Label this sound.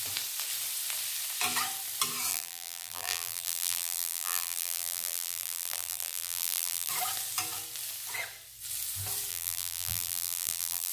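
stir-frying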